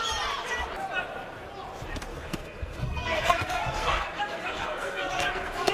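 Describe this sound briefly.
Dull thuds of gloved punches landing during a boxing exchange, over the voices of an arena crowd and ringside.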